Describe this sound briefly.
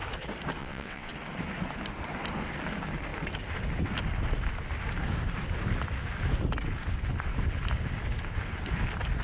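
Wind rushing over the microphone, with rumble and rattling from a downhill mountain bike running fast over a rough dirt trail.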